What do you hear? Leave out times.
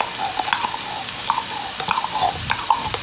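Diced onion, bell pepper and jalapeño sizzling in hot oil in a nonstick pan.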